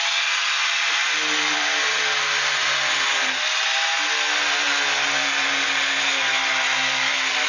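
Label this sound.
angle grinder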